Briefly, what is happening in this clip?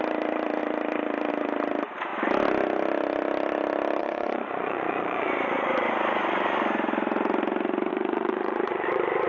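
Honda Monkey 125's single-cylinder engine under way, heard from the rider's seat. It climbs in pitch as it pulls.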